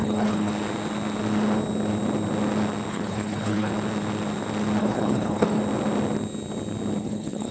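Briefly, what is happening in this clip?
RC model airplane's motor and propeller running steadily at cruise, heard from a camera mounted on the plane.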